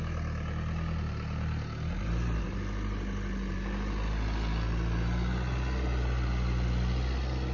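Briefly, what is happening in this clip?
Heavy diesel engine of earthmoving machinery running steadily, its deep note dipping briefly a few times.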